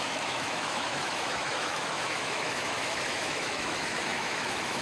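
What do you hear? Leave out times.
Creek water rushing steadily through a sluice box lined with a dream mat, washing gathered gravel for gold.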